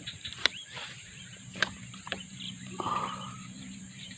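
Steady high-pitched insect drone, with two sharp clicks about a second apart and a brief rustling splash about three seconds in.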